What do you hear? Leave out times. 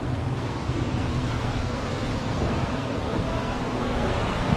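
Rushing whitewater of river rapids, a steady rush of falling water.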